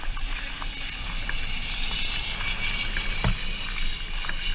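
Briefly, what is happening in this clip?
Wind rumbling on the microphone with footsteps crunching on gravel.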